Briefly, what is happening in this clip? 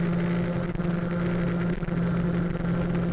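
Two-stroke 50cc Bidalot G2RR moped engine on a Giannelli Sport expansion exhaust at full throttle.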